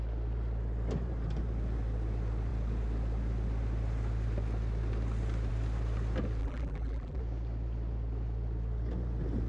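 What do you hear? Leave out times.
Excavator's diesel engine running steadily, with a few sharp knocks over it.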